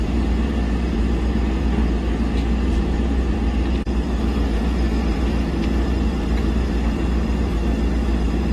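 Steady low background hum with no other sound standing out, broken by a brief dropout about four seconds in.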